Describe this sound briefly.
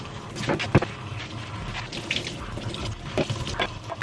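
Kitchen tap running into a stainless steel sink during hand dish-washing, with frequent clinks and knocks of glassware and utensils being rinsed and scrubbed.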